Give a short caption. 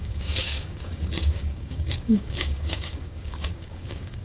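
Close-up chewing of a mouthful of stir-fried leafy greens and rice, eaten by hand.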